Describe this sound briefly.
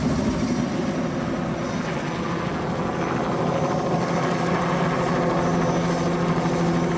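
Bell 206B-3 JetRanger III helicopter on low spraying passes: the steady beat of its two-blade main rotor over a thin high turbine whine from its Allison 250 turboshaft.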